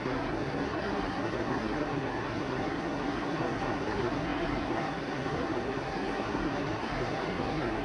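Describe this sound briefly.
Steady, unchanging rush and hum heard inside an F-16 Fighting Falcon's cockpit in flight.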